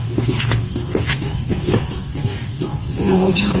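Steady high insect chirring, with a few light knocks as the wooden parts of an old cider press and its slatted pressing basket are handled.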